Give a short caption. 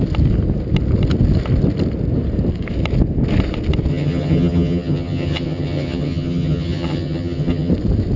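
Norco Storm hardtail mountain bike on 26x2.5 Continental Mountain King tyres running fast down a dirt trail: a loud, continuous low rumble of tyres on dirt and rushing air, with frequent clicks and rattles as the bike goes over bumps.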